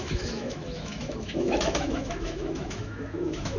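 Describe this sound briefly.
Domestic pigeons cooing, low warbling coos repeating over and over, mixed with scattered sharp clicks and scuffs.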